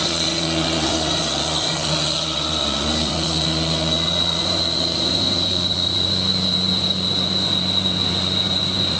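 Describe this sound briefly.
Diesel cargo truck engine running steadily as it climbs a hill past the camera and pulls away.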